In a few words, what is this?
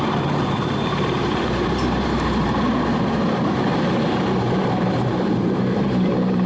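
helicopter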